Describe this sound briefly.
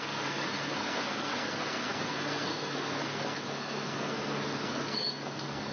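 Caterpillar crawler dozer's diesel engine running steadily under load as it pulls a blade plough through the soil, growing gradually louder as the machine approaches.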